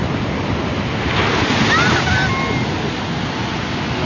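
Ocean surf breaking on a sandy beach: a steady wash of waves that swells as a wave breaks about a second in and then eases off.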